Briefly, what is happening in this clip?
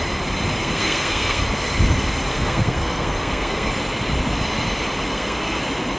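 Class 170 Turbostar diesel multiple unit running slowly into a station platform: a steady rumble of the train, buffeted by wind on the microphone.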